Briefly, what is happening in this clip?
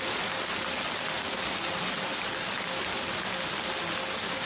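Steady rain falling, an even hiss of drops with no let-up, with a faint steady tone held underneath it.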